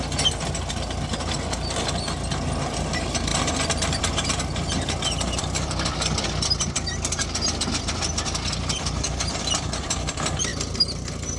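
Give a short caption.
Small engine of a Panther crawler garden tractor running steadily under way.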